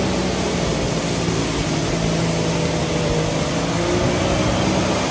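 Jeep Cherokee XJ's engine running hard at fairly steady revs as the Jeep ploughs through a deep mud hole, its tyres churning and throwing muddy water.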